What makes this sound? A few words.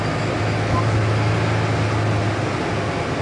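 truck engine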